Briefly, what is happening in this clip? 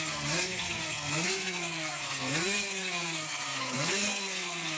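Yamaha RX-King's two-stroke single-cylinder engine blipped repeatedly through an aftermarket Phyton chrome expansion-chamber exhaust.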